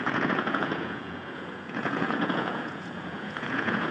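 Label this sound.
fireworks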